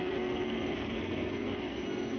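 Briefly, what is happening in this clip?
Axial Wraith RC rock crawler's onboard engine-sound unit playing a simulated engine, a steady drone mixed with the electric drivetrain's whine as the truck crawls.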